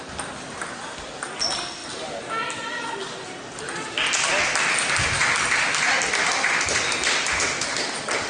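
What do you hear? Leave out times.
Table tennis rallies: a celluloid ball clicking off rackets and the table in quick, irregular series, with pauses between points. Behind it, the steady chatter and echo of a busy sports hall with other matches going on.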